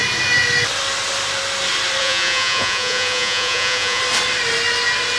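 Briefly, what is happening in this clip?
A small motor running with a steady whine over a hiss.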